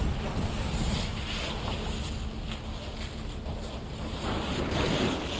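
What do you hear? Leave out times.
Steady rushing noise of wind buffeting the microphone, mixed with the hiss of fire hoses spraying water onto smouldering debris.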